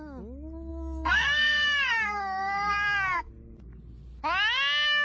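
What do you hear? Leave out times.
Two cats, an orange-and-white and a pale colourpoint, caterwauling at each other in a threat standoff.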